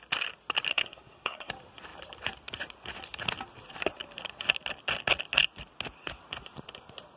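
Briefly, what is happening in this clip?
Handling noise from a camera on a small tripod being carried, set down and adjusted: irregular clicks, knocks and crackly rustling close to the microphone.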